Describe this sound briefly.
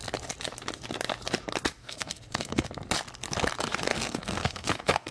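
Pokémon booster-pack wrapper crinkling as it is opened by hand: a dense run of irregular crackles.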